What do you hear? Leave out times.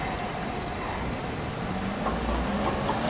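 A car passing close by.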